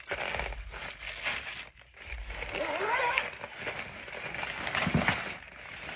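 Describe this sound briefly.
Plastic bags and packaging rustling and crinkling in irregular handfuls, with a few louder scrapes, as supplies are handled and packed into a bag.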